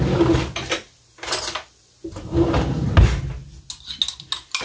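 Kitchen handling noises with a dull thump a little over three seconds in, then a metal spoon clinking and scraping in a glass jar of minced garlic, several quick clinks near the end.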